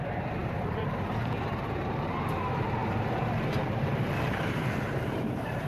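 Golf cart driving along, a steady running noise of the cart in motion.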